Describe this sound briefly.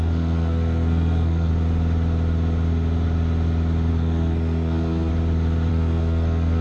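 Cessna 172's piston engine and propeller, heard inside the cabin in flight, giving a steady low drone that holds the same pitch throughout.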